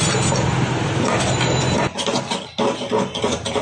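A steel ruler scraping and knocking against the cast-metal mixing tube of a gas stove burner, loosening caked dirt and carbon that clog it, in irregular strokes. A low hum in the background stops about two seconds in.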